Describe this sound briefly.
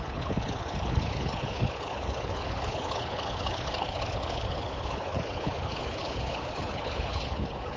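Distant railway locomotive running as it slowly approaches, a steady low rumble. A few short low thumps break through.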